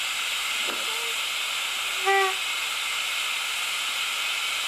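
Steam hissing steadily from a miniature GWR steam locomotive standing with steam up. A short pitched toot sounds once about two seconds in.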